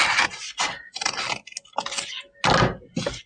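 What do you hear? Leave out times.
Scissors snipping through folded black construction paper in a series of irregular cuts, with paper crunching and scraping between the blades.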